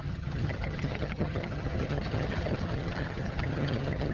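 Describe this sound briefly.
A mountain bike riding fast over a rough dirt trail: a steady rush of wind buffeting the microphone, with tyres and bike rattling and knocking continuously over stones and bumps.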